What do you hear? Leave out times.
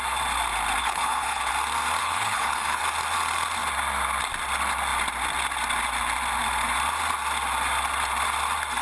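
Dirt bike engine running at speed, heard close up from a camera mounted by the chain and swingarm, with rushing wind and drivetrain noise. The engine note shifts several times as the throttle and gears change.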